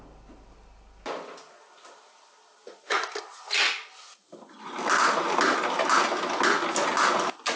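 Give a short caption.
Metal fittings being handled and fitted on a sandblasting cabinet.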